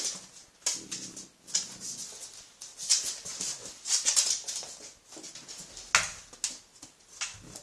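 French bulldog making short breathy noises over and over, roughly one burst a second, with two tennis balls in its mouth. A single sharp knock comes about two-thirds of the way through.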